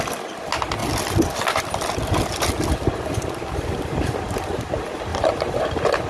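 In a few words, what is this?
clicks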